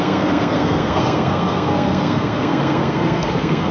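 Steady background noise with a faint low hum and no distinct events.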